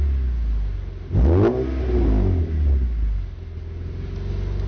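BMW M3 exhaust fitted with a Gruppe M aftermarket silencer, heard at the tailpipes while the engine runs at standstill. A quick rev about one and a half seconds in rises sharply and falls back, and the engine settles to a steady deep burble.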